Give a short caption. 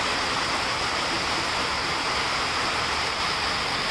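Heavy downpour of rain.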